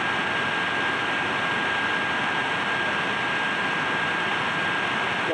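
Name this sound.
microphone hiss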